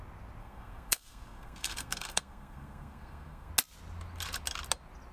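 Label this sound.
air rifle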